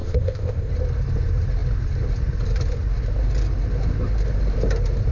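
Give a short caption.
Toyota 4x4 driving slowly over a rough lava-rock track.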